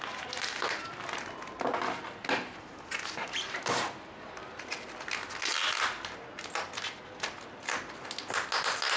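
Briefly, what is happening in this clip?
Plastic courier mailer bag crinkling and rustling in irregular bursts as it is handled and cut open with a knife.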